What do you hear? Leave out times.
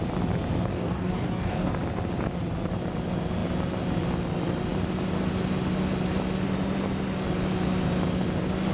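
DJI Phantom quadcopter's motors and propellers running steadily in flight, heard close up from the drone's own onboard camera, with rushing air noise.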